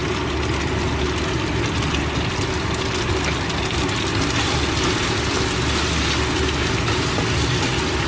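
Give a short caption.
Pasta sizzling in a frying pan on the stove as it is tossed and stirred with a wooden spatula, over a steady low mechanical hum.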